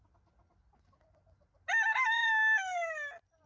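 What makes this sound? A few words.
rooster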